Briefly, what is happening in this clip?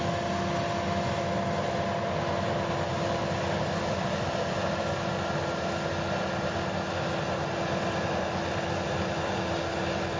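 Hunslet diesel rack locomotive working as it pushes a passenger carriage uphill.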